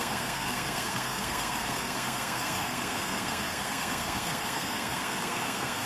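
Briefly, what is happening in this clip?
Shuttle bus engine idling steadily, heard from inside the bus.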